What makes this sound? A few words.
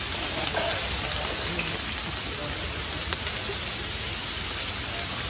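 ambience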